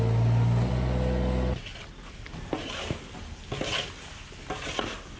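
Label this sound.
shovel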